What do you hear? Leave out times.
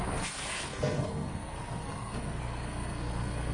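WhiteGMC Heil FL garbage truck's diesel engine idling.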